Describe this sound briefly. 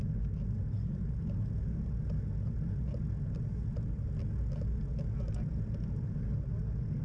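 Steady low wind rumble on the microphone of a camera on a road bike riding at speed, mixed with the hum of the tyres on tarmac.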